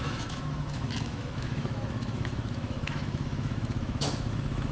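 Street traffic: a steady low engine hum with motorcycles going by, and one sharp click about four seconds in.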